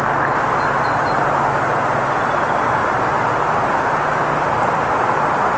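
Steady outdoor background noise with a faint low hum. A few faint high chirps come about a second in.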